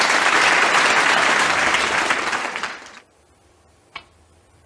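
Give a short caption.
Arena audience applauding.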